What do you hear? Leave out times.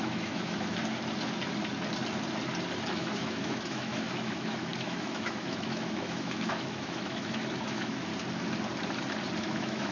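Battered loach deep-frying in a tray of hot oil, sizzling steadily with a dense crackle of small pops throughout.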